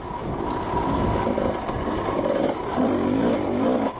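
Dirt bike engine running under changing throttle, its pitch rising and falling as the rider opens and closes the throttle.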